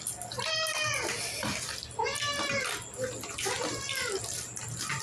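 A cat meowing repeatedly, about four faint meows in a row, each call rising and then falling in pitch.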